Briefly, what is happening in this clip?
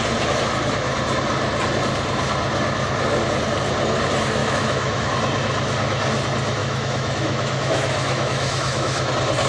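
Loaded iron-ore wagons of a heavy freight train rolling slowly past on an upgrade.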